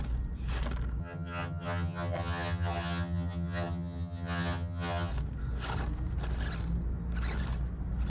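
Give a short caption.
ECX Barrage 1/24-scale RC crawler truck working over rocks and dry leaves: a string of small clicks, knocks and scrapes over a steady low rumble.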